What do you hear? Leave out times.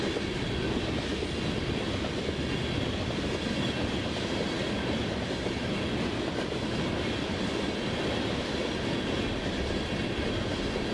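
Freight train tank cars rolling past: a steady rumble and clatter of steel wheels on the rails.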